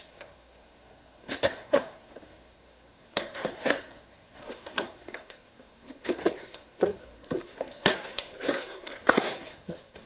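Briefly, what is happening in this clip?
Hands handling a cardboard shipping case and the shrink-wrapped hobby boxes taken from it: scattered knocks, taps and scrapes of cardboard.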